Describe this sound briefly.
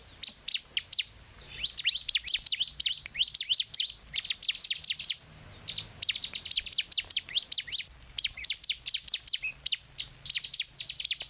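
Bar-winged prinia (ciblek) singing.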